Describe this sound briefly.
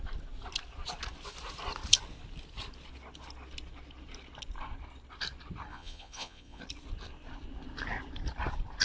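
Dogs play-fighting, a German shepherd and two smaller dogs chasing and tussling.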